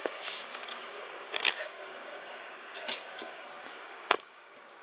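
Scattered sharp clicks and taps from a kitten playing with a toy on a laminate floor: paws, claws and the toy knocking on the boards, about five of them, the sharpest about four seconds in.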